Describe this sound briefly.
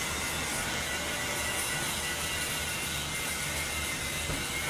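Steady hiss over a low hum from a flat-top griddle and kitchen exhaust fan, with a few light knocks.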